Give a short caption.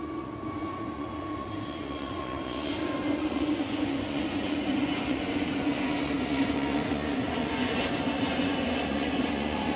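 An aircraft passing over.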